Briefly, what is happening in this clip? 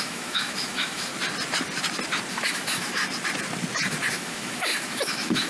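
A man panting hard under exertion, with quick, sharp breaths throughout.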